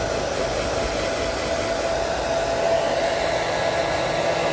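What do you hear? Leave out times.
Hair dryer switched on.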